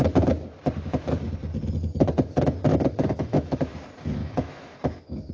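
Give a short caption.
Fireworks display.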